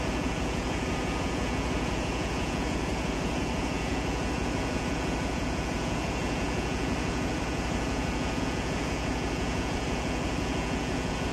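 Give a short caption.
Steady drone of a ship's engine-room machinery: a low hum with a fast, even pulse under a hiss, unchanging throughout.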